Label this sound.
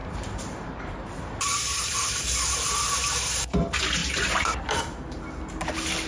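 water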